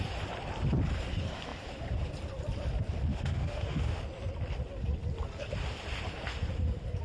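Wind buffeting an outdoor microphone, a low uneven rumble that surges and falls in gusts.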